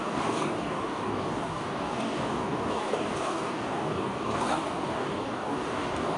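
Wide, fast-flowing river rushing steadily, with small splashes and laps of water now and then.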